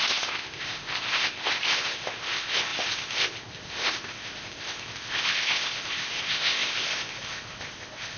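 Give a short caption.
Clear plastic packaging crinkling and rustling in irregular crackles as a handbag is pulled out of its plastic bag by hand.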